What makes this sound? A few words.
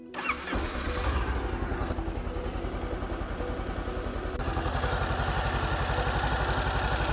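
motorcycle engine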